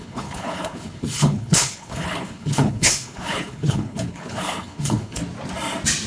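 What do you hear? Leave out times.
Industrial Iron Works stationary engine running: an even rhythm of mechanical clacks from its valve gear and crank.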